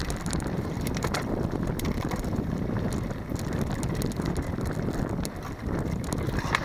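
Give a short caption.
Mountain bike rolling downhill on rough dirt singletrack, heard from a camera on the frame: a steady rumble and rattle of tyres on dirt and stones and of the bike over bumps, with a few sharp knocks.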